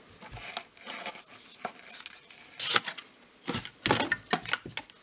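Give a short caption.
Cardboard boxes and packaging of a Tactacam 5.0 camera kit being unpacked by hand: irregular rustling and scraping of box lids, paper inserts and foam.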